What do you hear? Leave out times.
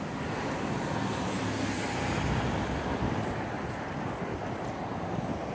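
Road traffic going by.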